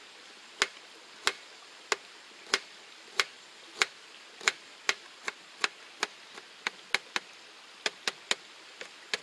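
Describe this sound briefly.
Kitchen knife chopping ginger on a plastic cutting board. Sharp knocks.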